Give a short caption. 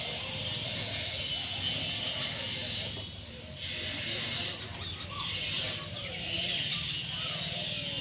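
Steady high hiss of open-air ambience that drops away briefly several times, with faint chirping calls underneath.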